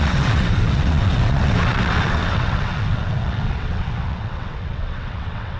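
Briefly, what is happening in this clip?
Boeing 767-300ER's twin General Electric CF6 turbofans spooling up to takeoff thrust.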